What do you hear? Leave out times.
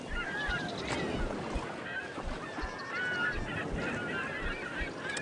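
A flock of birds calling and chattering over a steady wash of surf and wind.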